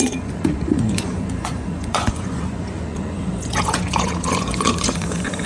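Ice cubes clinking as they drop into a drinking glass. About three seconds in, cola is poured from a plastic bottle over the ice, splashing and fizzing.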